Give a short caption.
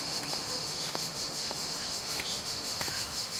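Steady high-pitched insect chorus, a dense rapid buzzing, with a few faint ticks and rustles over it.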